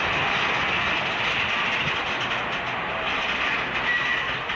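Container freight train's loaded flat wagons rolling past on the rails: steady rolling noise of steel wheels on track, with a brief high squeal about four seconds in.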